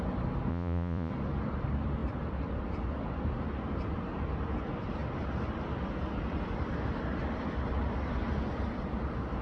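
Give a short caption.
Swollen, muddy city stream flowing high and fast: a steady, even rush of water with a deep rumble underneath.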